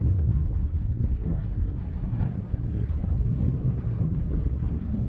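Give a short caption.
Wind buffeting the microphone over the steady drone of a boat's twin outboard motors and water rushing past the hull, a continuous low rumble with no break.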